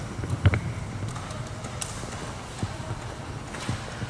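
A low steady hum with a few faint, scattered knocks.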